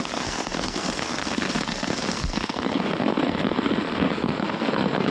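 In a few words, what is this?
rain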